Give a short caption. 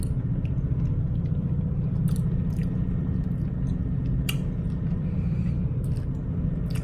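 A person chewing a soft, creamy frosting-filled white chocolate candy bar with the mouth closed, with irregular small clicks. A steady low hum runs underneath.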